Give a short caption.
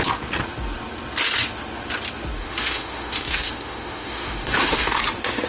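Aluminum foil lining a baking pan crinkling and rustling as raw chicken pieces are handled and laid on it, in irregular short crackles and clicks.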